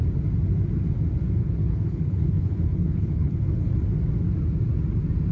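Steady low rumble of a Boeing 777-200 airliner heard from inside the economy cabin: engine and airflow noise, unchanging throughout.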